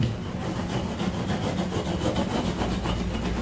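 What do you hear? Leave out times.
Cutter blade sawing and slicing through a thick block of foam sponge, carving it to shape: faint, irregular rubbing strokes with a few sharper scrapes.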